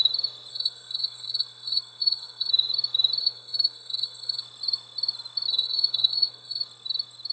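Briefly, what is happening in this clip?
Field recording of the last known Kauaʻi ʻōʻō (Moho braccatus).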